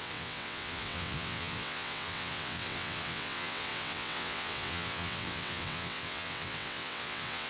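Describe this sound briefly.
Heavy rain pouring down in a dense, steady hiss.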